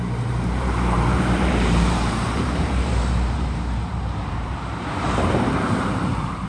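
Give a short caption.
Road traffic passing: two vehicles go by one after the other, their engine and tyre noise swelling and fading.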